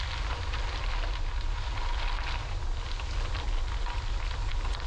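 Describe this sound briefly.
Riding noise from a bicycle on the move: wind rumbling on the microphone over a steady crackling hiss of the tyres rolling along the trail, with many small ticks.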